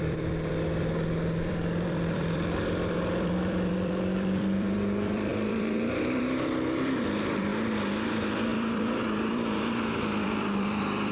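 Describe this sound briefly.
Diesel pickup truck engine at full throttle pulling a weight-transfer sled.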